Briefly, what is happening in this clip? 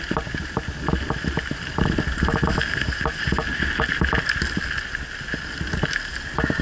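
Mountain bike rolling fast over a rough gravel and dirt track, rattling with frequent irregular knocks as it jolts over the stones.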